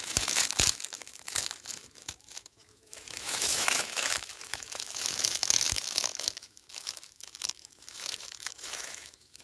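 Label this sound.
leaves rustling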